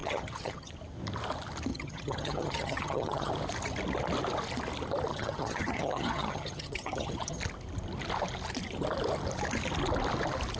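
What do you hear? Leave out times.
Kayak paddle strokes dipping and splashing in calm river water, with water rippling along the hull.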